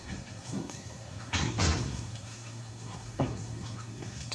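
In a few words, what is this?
knock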